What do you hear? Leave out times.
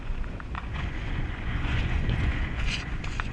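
Snow crunching and gloves and clothing rustling right at a GoPro camera.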